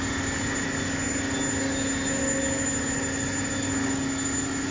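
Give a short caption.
Cosmec Conquest 515 CNC router running.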